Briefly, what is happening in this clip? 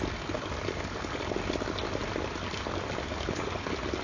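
Steady rain falling: an even hiss made of many small drop hits.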